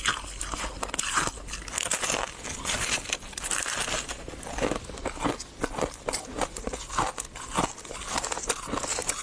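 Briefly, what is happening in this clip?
Close-miked biting and chewing of chunks of freezer frost: a dense, continuous run of crunching and crackling with no real pauses.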